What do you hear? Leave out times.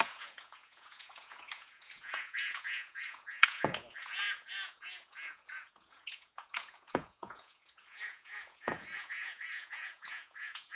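Ducks quacking in rapid runs, with a few sharp knocks in between.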